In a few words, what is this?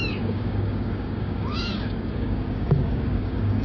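kitten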